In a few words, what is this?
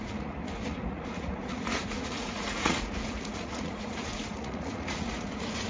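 plastic packaging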